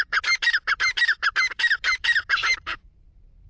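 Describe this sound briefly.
Grey francolin calling: a few single shrill notes.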